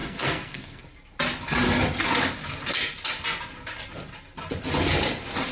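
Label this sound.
shovel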